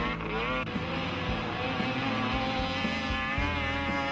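Snowmobile engine running at high revs as the sled skims across open water, its pitch swooping up and down near the start and again later, over the hiss of spray.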